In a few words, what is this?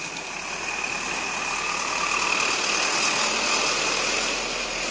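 truck engine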